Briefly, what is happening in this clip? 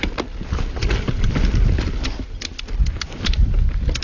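Mountain bike being ridden over rough singletrack.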